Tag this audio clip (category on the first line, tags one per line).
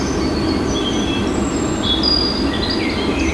Soundscapes > Nature
phenological-recording
weather-data
field-recording
raspberry-pi
natural-soundscape
data-to-sound
alice-holt-forest